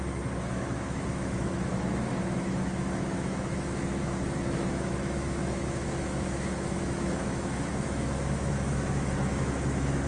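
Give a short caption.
Tractor engine and Kuhn Primor 3560 straw chopper running steadily as the machine blows chopped straw bedding.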